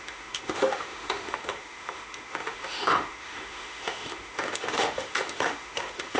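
Irregular clicks and knocks of a plastic baby activity toy being handled, with a brief pitched sound at the very start and a louder knock near the end.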